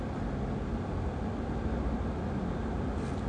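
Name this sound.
background hum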